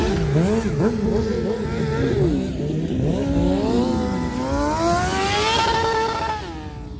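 Stunt motorcycle engine revving hard, its pitch swinging up and down in quick blips. About five seconds in there is one long climb in revs that drops off sharply; after a short lull, sharp revs return near the end.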